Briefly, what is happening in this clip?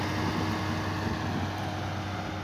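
Massey Ferguson 6180 tractor's diesel engine running steadily under load as it pulls a four-furrow plough through the soil.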